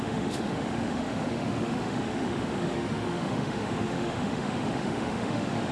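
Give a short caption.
Steady rushing hum of a Seibu 40000 series electric train standing at the platform, its air conditioning and onboard equipment running.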